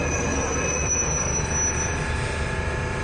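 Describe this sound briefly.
TTC subway train at a station platform: a steady low rumble with high steady whining tones from the train.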